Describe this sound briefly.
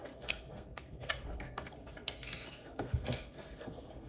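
Irregular clicks and taps of a metal spoon and chopsticks stirring and scraping through noodle soup in a plastic tub.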